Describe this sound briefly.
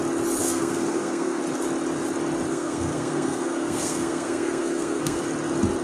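Induction cooktop humming steadily while a wooden spatula stirs and scrapes a thick besan mixture around a steel pan.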